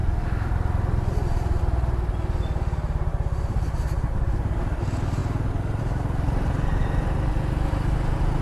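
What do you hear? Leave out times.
Honda Pop 110i's small single-cylinder four-stroke engine running steadily as the motorcycle is ridden, a low, even putter with road noise over it.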